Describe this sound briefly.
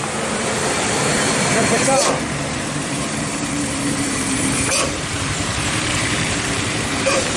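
Heavy truck engine running as vehicles pass slowly on a wet road, with several short horn toots.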